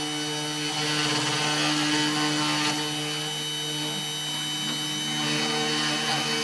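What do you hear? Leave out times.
Sainsmart 3018-PROVer desktop CNC router running an engraving job: a steady motor hum with short whines that shift in pitch as the axes move.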